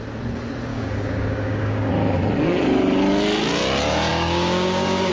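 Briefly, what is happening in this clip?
2019 Camaro SS's 6.2-litre V8, breathing through long-tube headers with all its catalytic converters deleted, run at full throttle past the roadside.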